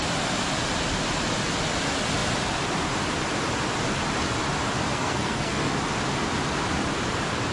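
Raven Cliff Falls pouring down, a loud, steady, even rush of falling water.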